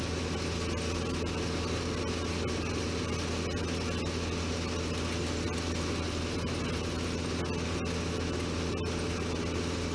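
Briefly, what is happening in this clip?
Grape harvester's engine and picking machinery running steadily while harvesting, a constant low drone that holds the same pitch throughout.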